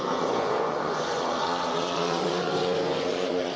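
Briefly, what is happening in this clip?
Several speedway bikes' 500cc single-cylinder methanol engines racing at high revs as the riders slide through a bend.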